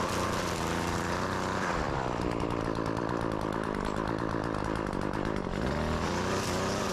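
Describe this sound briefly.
String trimmer running while cutting grass, its engine pitch rising and falling several times as it works.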